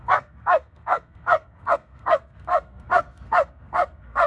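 Young female German Shepherd barking at a decoy in protection training: a steady run of about twelve barks, two or three a second, each dropping in pitch.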